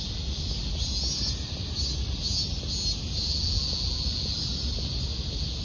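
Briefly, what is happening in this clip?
Cicadas calling steadily from the trees: a dense, shrill, continuous buzz with a fluttering pulse in it, from large brown cicadas and robust cicadas (aburazemi and minminzemi).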